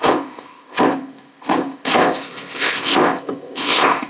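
Chinese cleaver slicing cucumber down onto a plastic cutting board: crisp separate cuts about every two-thirds of a second at first, then busier, closer cutting in the second half.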